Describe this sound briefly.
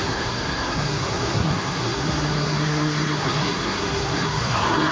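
1998 Haas VF-4 CNC vertical machining center running with flood coolant spraying inside its closed enclosure: a steady hiss of coolant over machine hum.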